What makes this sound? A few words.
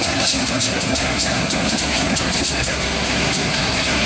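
freight train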